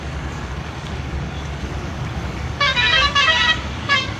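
A vehicle horn sounds in a warbling, pitched blast about three seconds in, two long honks back to back and then a short one, over a steady low background rumble.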